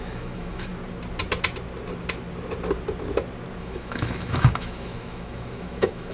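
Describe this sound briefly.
Small scattered metal clicks and taps as screws are picked up and set into a galvanized steel base plate.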